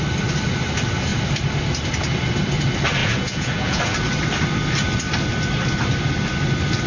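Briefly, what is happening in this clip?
Steady low hum of a parked Boeing 737-800's cabin ventilation, with a thin steady whine and scattered light clicks and knocks.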